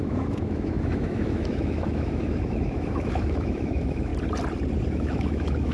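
Wind on the microphone and small waves lapping in shallow seawater, with a steady low hum and a few faint ticks.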